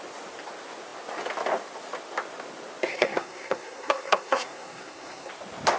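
Refrigerator door being used: a run of light clicks and knocks as things are handled at the open fridge, then a sharper knock about five and a half seconds in as the door is shut.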